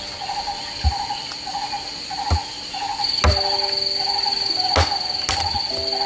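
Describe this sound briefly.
Crickets and other insects chirping.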